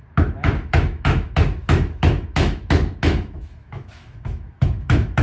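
Rubber mallet striking lead flashing to bend it over a clamped straight edge, in quick even blows about four a second. The blows pause for about a second past the middle, then start again.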